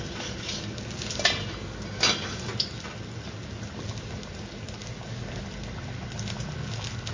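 Breadcrumb-coated vegetable patty deep-frying in hot oil: a steady bubbling sizzle dotted with small crackles, with a few louder clicks about one and two seconds in.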